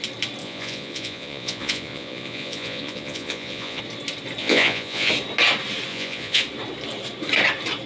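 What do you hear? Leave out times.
A metal spoon stirring a thick stew in a stainless steel frying pan: scattered clinks, knocks and scrapes of the spoon against the pan, irregularly spaced, over a faint steady hiss.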